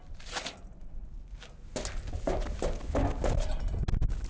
FX Footsteps Metal 01
feet, foley, foot, footstep, footsteps, shoe, step, steps, walk, walking